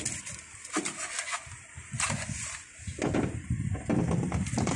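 Handling noise: a few separate knocks and clunks, about five over the span, as the small patch antenna on its plastic-and-foam tripod is picked up and moved about on the car dashboard.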